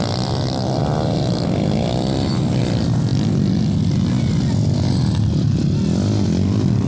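Several motocross dirt bikes racing past, their engines revving loudly with a pitch that keeps rising and falling as they go by and accelerate through the bend.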